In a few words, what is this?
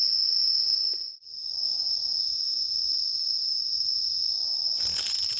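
insects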